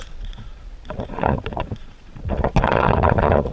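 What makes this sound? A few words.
paintball marker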